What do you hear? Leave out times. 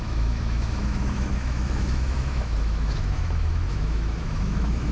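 Ford Ranger Raptor's 2.0-litre bi-turbo diesel four-cylinder running at low revs as the truck crawls over a rough dirt trail, its pitch rising and falling with the throttle. There are a couple of sharp knocks.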